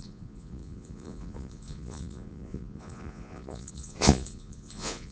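Shepherd-mix dog chewing and tugging at a plush toy, a steady rustling with small clicks and light jingling of collar tags. One sharp click about four seconds in is the loudest sound.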